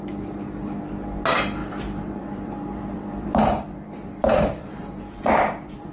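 A metal muffin tin full of batter knocked down on the counter four times, each a sharp clank that dies away quickly, over a steady low hum.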